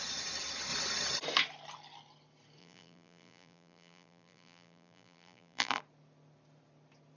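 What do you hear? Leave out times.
Bathroom tap running steadily.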